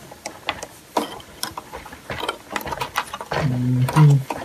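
Plastic Lego pieces clicking and rattling as a small pull-out futon built from bricks is pushed and tugged by hand, in scattered short clicks.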